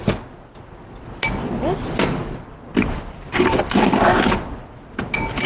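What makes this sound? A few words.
soil scoop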